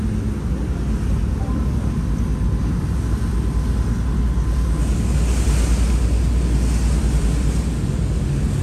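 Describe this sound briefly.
Wind buffeting the microphone on a moving ferry, over a steady low rumble and the rush of water.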